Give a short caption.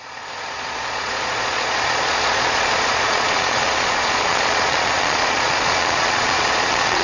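A Class 66 diesel-electric locomotive's EMD two-stroke V12 engine running as the locomotive draws in.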